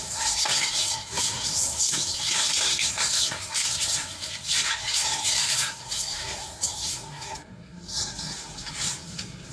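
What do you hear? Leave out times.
Live rice crabs' legs and claws clicking and scraping against a wet stainless steel bowl as a hand moves them about. The clicks and scrapes come irregularly.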